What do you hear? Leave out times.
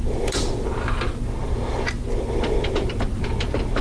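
Cross slide of a Hypromac 1550 metal lathe being worked back and forth by hand at its handwheel: faint, irregular metal clicks and ticks.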